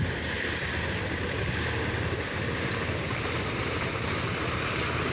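Sand and river water pumped from a bulkhead barge by a dredging machine, rushing steadily down a plastic-lined channel, with a steady low hum underneath.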